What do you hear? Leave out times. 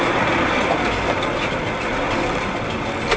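A vehicle running, heard as loud, steady, distorted noise through a dashcam microphone.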